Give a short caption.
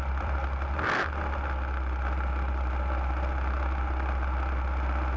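Junior dragster's small single-cylinder engine idling steadily, heard close up.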